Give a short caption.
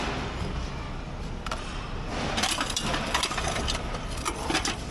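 A steady low rumble runs throughout, with sharp clinks and rustling as discarded glass and ceramic kitchenware is picked through and handled.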